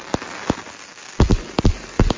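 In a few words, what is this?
fireworks cake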